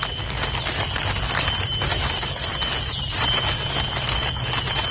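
Footsteps clicking irregularly on a paved path, over a steady high-pitched insect drone and a low rumble.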